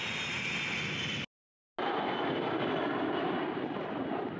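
Jet aircraft engine noise in two edited clips. First, a short steady jet noise with a high whine that cuts off after about a second and a half. Then, after a brief silence, a louder, deeper steady rush from a Boeing E-3 Sentry's four jet engines in flight.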